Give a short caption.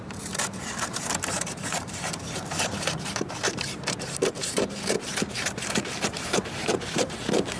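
Scissors cutting a craft-paper template: a long run of sharp snips with paper rustling.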